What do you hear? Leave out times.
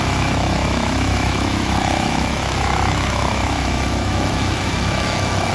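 Helicopter taking off and climbing away: a steady high turbine whine over rotor noise.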